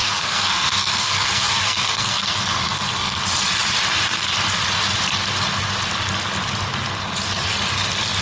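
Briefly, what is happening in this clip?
Masala-coated elephant foot yam slices deep-frying in hot oil.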